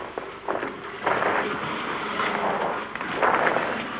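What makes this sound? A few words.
elephant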